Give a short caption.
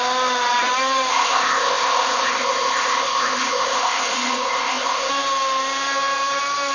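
Pneumatic die grinder running at a steady high whine as its cutting bit trims the edge of a fiberglass aircraft engine cowling, the pitch wavering slightly as it cuts.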